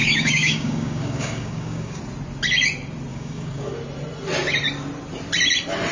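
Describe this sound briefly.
Cockatiel calling.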